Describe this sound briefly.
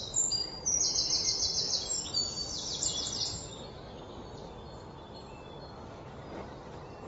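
Songbird singing.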